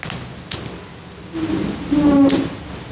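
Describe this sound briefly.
Two faint taps as letters are typed on a phone's on-screen keyboard.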